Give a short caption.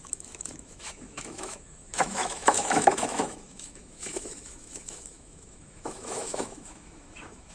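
Dry straw and thin wood splinters rustling and clicking as they are pushed into a clay cooking stove.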